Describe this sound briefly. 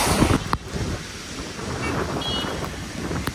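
Wind buffeting the microphone over the running noise of a moving car.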